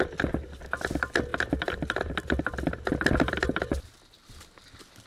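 Quick footsteps crunching through dry fallen leaves, close to the microphone, at a running pace; they stop about three and a half seconds in.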